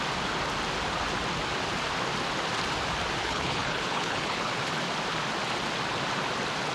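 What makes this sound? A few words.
stream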